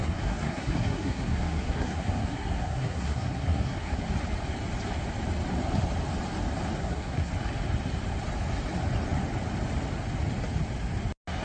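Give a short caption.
Sea waves washing in over breakwater rocks and tetrapods: a steady rush of surf with a deep low rumble.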